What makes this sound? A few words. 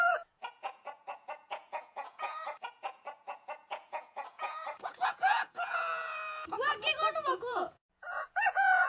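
chicken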